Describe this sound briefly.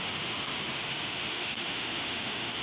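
Steady rushing of a waterfall and its river, with faint scattered clicks of footsteps on a rocky path.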